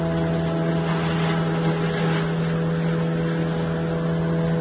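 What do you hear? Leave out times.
Electric sawdust machine running steadily, with a strong, even hum from its motor and belt conveyor.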